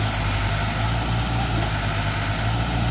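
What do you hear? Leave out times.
Sumitomo 165 tracked excavator's diesel engine running steadily under load as the machine tracks up a trailer's loading ramp.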